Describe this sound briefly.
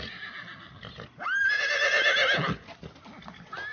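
Horses whinnying: four long, quavering neighs one after another, the third starting with a sharp rise in pitch and the last one quieter.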